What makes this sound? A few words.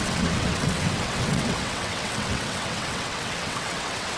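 rain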